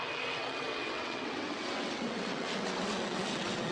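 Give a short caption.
Boeing 767-300's twin General Electric CF6-80C2 turbofans at takeoff thrust as the airliner lifts off and climbs past.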